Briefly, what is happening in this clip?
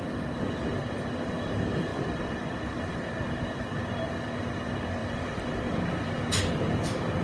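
Electric local train running, heard from inside the passenger car.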